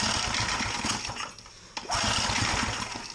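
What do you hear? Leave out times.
Small Briggs & Stratton four-stroke horizontal-shaft engine being cranked with its pull-start.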